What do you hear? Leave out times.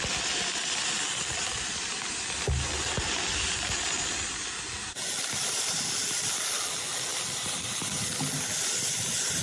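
Hand-held sandblaster nozzle blasting #4 sand with compressed air against a painted aluminum boat hull, a steady hiss as it strips the paint.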